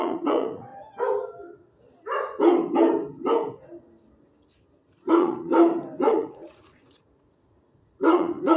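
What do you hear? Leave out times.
A dog barking in five bursts of three or four quick barks each.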